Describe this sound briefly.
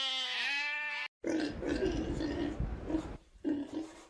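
A run of farm-animal calls.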